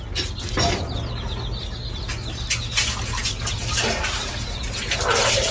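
Small limes squeezed by hand over a bowl of chopped onion, chilli and coriander: faint wet squelches and drips of juice with scattered soft clicks of handling, and a louder brief rustle near the end.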